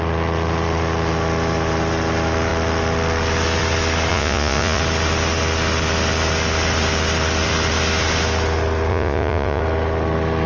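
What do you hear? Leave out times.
Paramotor engine and propeller running steadily.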